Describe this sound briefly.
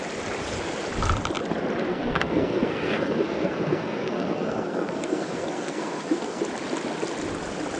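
Mountain stream running steadily over rocks and shallow riffles.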